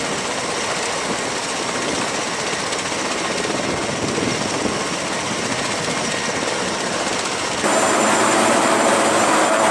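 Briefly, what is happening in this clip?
MV-22 Osprey tiltrotors running on and over a carrier deck: a steady rotor and engine rush.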